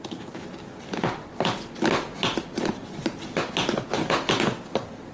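Hard plastic parts of a bunny-shaped toy dango maker clicking and clacking as they are worked by hand. About a second in comes an irregular run of roughly fifteen sharp clicks over nearly four seconds.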